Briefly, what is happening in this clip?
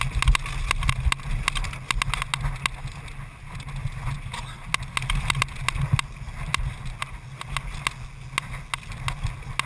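Downhill mountain bike speeding down a dirt trail: tyre rumble and wind on the microphone, with a rapid run of sharp rattles and clacks as the bike hammers over bumps.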